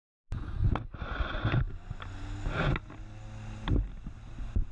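Outboard motor of a small Craig Cat catamaran running hard as the boat speeds away, with water rushing and spraying from its wake. It starts suddenly about half a second in, and several heavy thumps stand out above it.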